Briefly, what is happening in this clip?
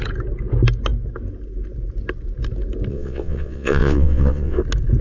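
Sea water heard underwater.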